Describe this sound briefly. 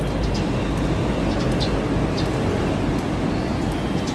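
Steady low rumble of outdoor background noise, with a few faint short high chirps scattered through it.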